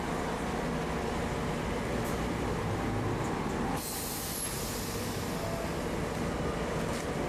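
Lisbon tram running on its rails with a steady low rumble; a sudden hiss cuts in about three and a half seconds in and fades away.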